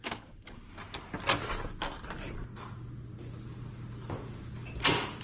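Hotel room door being opened: a few clicks and knocks of the latch and door, with the loudest knock near the end. A steady low hum comes in about halfway through.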